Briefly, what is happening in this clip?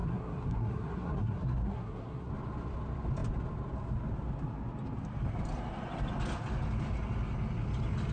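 A car driving along a city street, heard from inside the cabin as a steady rumble of engine and road noise.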